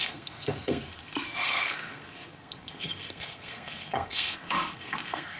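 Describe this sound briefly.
Wooden rolling pin rolling out a round of dough on a board: irregular rubbing as the pin runs back and forth, with scattered light knocks and clicks as it and the hands tap the board.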